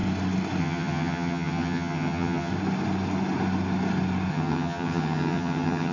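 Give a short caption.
Kubota DC70 Plus combine harvester running steadily while harvesting rice: a constant engine hum under a broad whir of its working machinery.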